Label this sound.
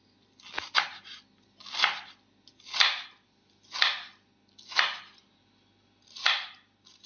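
knife chopping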